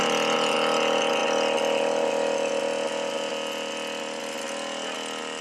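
Petrol earth auger engine running at high revs as its bit drills a planting hole, holding steady and easing slightly. Near the end the throttle is released and the engine drops away.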